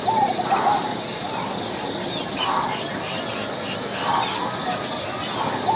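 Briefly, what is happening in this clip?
Wild birds calling.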